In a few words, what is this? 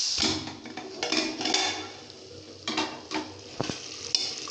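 pressure cooker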